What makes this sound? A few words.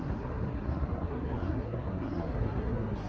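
bird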